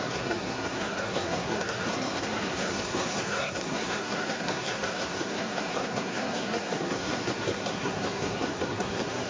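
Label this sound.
hydraulic hammer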